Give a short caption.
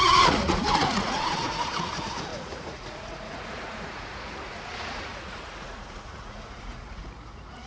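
Pro Boat Zelos 36 radio-controlled catamaran's twin brushless electric motors whining across the water, the pitch rising and falling with the throttle.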